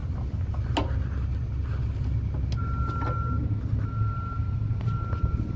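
A steady low rumble with a sharp click about half a second in, then an intermittent high-pitched beeping tone, sounding in stretches of about half a second to a second from about two and a half seconds in.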